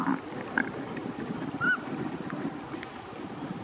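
A few faint, short bird calls and chirps, the loudest a brief arched note about two seconds in, over a low, steady rumble.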